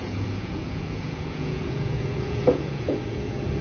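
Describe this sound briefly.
Tangara electric multiple unit pulling into the platform: a steady low rumble of wheels and running gear with whining tones.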